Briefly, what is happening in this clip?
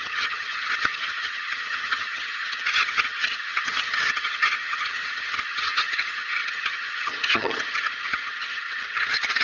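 Steady mechanical rattling with dense irregular clicks and a few dull thumps, from the wooden form of freshly poured concrete being vibrated so the wet concrete settles level and gives up its trapped air.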